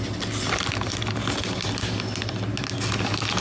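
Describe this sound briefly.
Handling noises: plastic food packaging crinkling and rustling, with scattered clicks and taps.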